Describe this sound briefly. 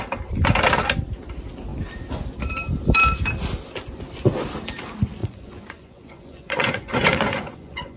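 Red hydraulic floor jack being rolled across concrete and positioned under a car's front crossmember: scattered rattles and clanks of its metal body, wheels and handle.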